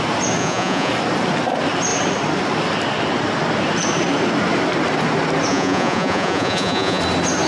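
Forest ambience: a steady hiss, with a short high chirp repeating about every one and a half to two seconds and a longer, slightly lower note near the end.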